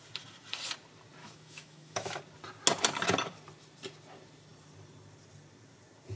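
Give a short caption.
Hands handling a cardboard box and its paper and plastic packaging: bouts of rustling, scraping and small knocks.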